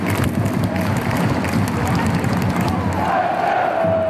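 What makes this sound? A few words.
crowd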